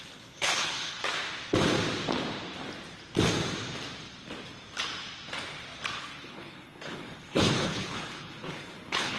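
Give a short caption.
Rifle drill: an irregular run of sharp slaps, clacks and knocks as hands strike wooden-stocked rifles and rifle butts and heels hit the floor, each ringing off the walls of a large hall.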